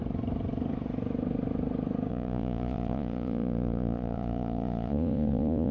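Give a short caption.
Honda ATV's single-cylinder engine running under way along a dirt trail, its note shifting as it speeds up and slows.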